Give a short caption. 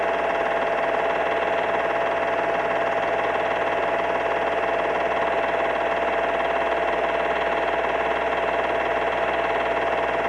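Steady whir and hum of a home-movie projector running: an even mechanical noise with a constant tone through it, unchanged throughout.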